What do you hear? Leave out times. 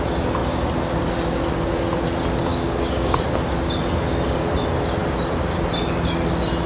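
Outdoor ambience.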